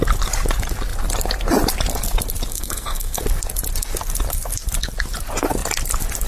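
Close-miked eating sounds: a person biting and chewing a fried egg, with many irregular small wet mouth clicks and smacks.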